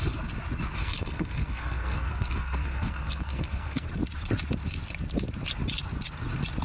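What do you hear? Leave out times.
Close-up eating sounds: shellfish shells being cracked and pulled apart by hand, and the meat sucked and chewed, with many crisp clicks and wet crackles over a steady low rumble.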